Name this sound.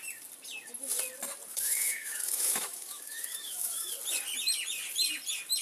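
digging bar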